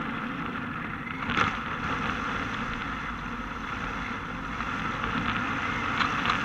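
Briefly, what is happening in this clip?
Onboard sound of a Yokomo DRB Hyper electric 1/10 RC drift car running on asphalt: a steady rushing noise from its drivetrain and tyres, with a few sharp knocks along the way.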